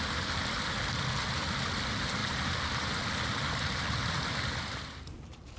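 Small stream of water running steadily through grass and clover at a woodland water source, cutting off abruptly about five seconds in.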